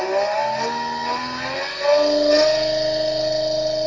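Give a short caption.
Briggs & Stratton Etek brushless motor spinning under a Kelly KBL72301 BLDC controller, giving a steady electric whine.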